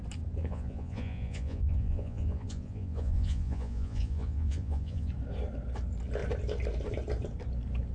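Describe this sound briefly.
Close-up eating sounds of noodle soup: noodles and broth slurped and chewed, with many small clicks of utensils against the bowl, over a steady low hum.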